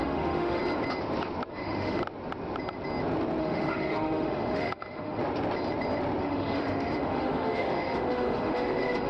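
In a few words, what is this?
vehicle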